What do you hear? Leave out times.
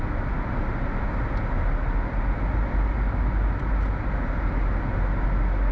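A car driving slowly, heard from inside the cabin: steady engine and road noise.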